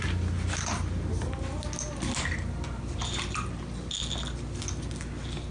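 Barbet puppy chewing and mouthing a hanging plastic ring toy: faint crunching and scattered clicks, with a few sharper clicks.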